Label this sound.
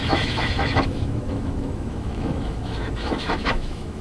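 glue pen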